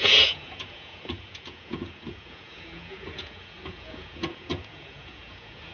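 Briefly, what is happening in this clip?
Hand tool tightening the screws on a car's fuel pump assembly cover, making scattered metal clicks and taps.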